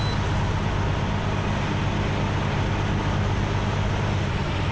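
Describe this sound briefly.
International semi truck's diesel engine running with a steady low drone, heard from inside the cab as the truck rolls slowly.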